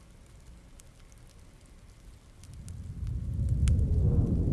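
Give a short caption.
Ambience of a crackling fire over steady rain.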